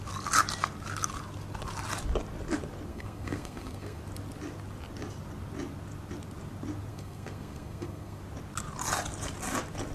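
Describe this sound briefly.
Thin, crisp crepes (kue leker) cracking and crunching as they are broken apart by hand, in three bursts of brittle crackles; the crunch is the sign of a fully crisp, brittle crepe.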